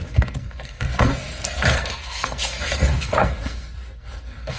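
Hardcover picture book being opened and its pages turned by hand: a series of soft taps and paper rustles.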